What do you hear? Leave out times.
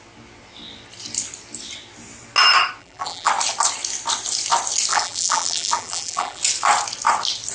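Wire whisk beating a wet batter of flour, curd and water in a glass bowl.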